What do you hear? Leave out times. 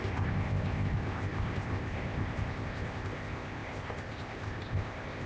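Steady rain falling on a grassy yard: an even, unbroken hiss with scattered faint drop ticks.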